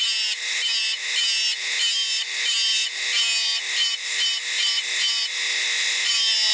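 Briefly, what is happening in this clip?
Ryobi disc sander grinding facets into a clear resin egg pressed against its spinning disc.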